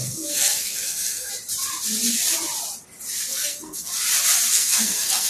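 Thin clear plastic disposable gloves rustling and crinkling as they are pulled onto the hands, in several short rustles.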